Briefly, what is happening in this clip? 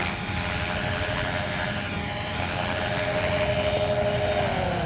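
Small radio-controlled helicopter's motor and rotor whining steadily in flight.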